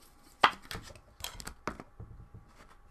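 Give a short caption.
Trading cards and foil card packs being handled: scattered light clicks and rustles of cards and plastic holders.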